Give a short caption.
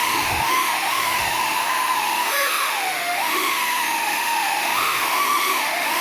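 Small FPV quadcopter's motors and propellers buzzing in flight, the whine's pitch rising and falling constantly with throttle. The quad is flying on broken propellers.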